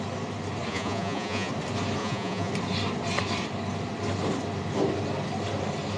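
Steady hum and rush of a commercial kitchen extraction hood fan, with a few faint knocks of a chef's knife cutting through bread onto a plastic cutting board.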